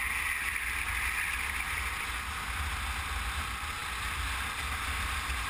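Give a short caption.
Racing kart engine running at speed, its sound swelling several times, with a heavy rumble of wind on the microphone.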